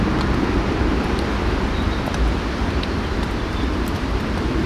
erkrath, neandertal, steilwand
regen an steiler steinwand, flugzeugüberflug, morgens
soundmap nrw:
social ambiences/ listen to the people - in & outdoor nearfield recordings
neanderthal